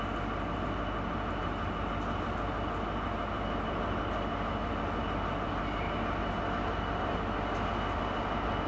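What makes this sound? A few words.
diesel locomotive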